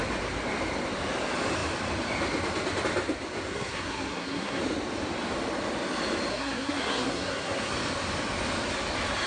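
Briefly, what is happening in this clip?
Freight train cars rolling past close by: a heavy rumble and wheels clattering over the rail joints, with thin high wheel squeals.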